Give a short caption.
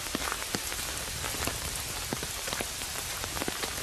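Steady rain, with a dense patter of individual raindrops hitting close by.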